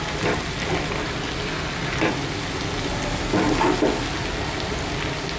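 Beetroot stir-fry sizzling softly in a non-stick pan, with a few short scrapes and knocks of a steel spatula stirring it, about one and a half seconds in and again around three and a half seconds in.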